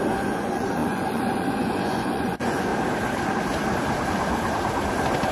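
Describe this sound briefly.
Miniature steam locomotive running steadily along its track, heard from just behind the boiler: a continuous rumble of wheels on rail and running gear with a steady tone over it.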